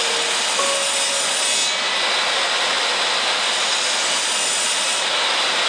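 Sliding compound miter saw's spinning blade cutting through a hardwood board, a steady rasping saw noise.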